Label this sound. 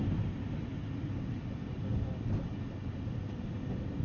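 traffic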